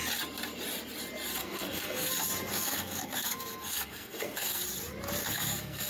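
A scraper blade scratching ice off a plastic folding-table top in quick, irregular strokes.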